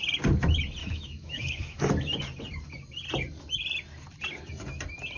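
Young turkeys (poults) peeping repeatedly in short high chirps, with a few dull knocks on wood, the loudest near the end.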